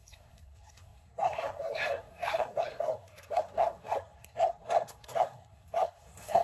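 A puppy yelping over and over in quick, short cries, about two or three a second, starting about a second in: distressed calls for help.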